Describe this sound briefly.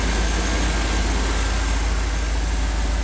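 Chevrolet 350 cubic-inch (5.7 L) small-block V8 idling steadily.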